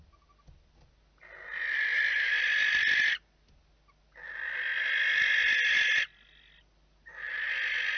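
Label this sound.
barn owl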